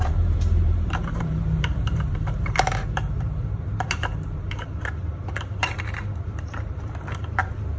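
Irregular small plastic clicks and clinks of AA batteries being handled and pushed into the battery compartment in the handle of a pistol-grip RC transmitter, over a low steady hum.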